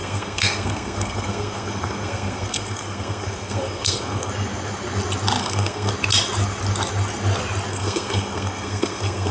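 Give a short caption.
Close-up wet chewing and lip-smacking of a person eating rice and curry by hand.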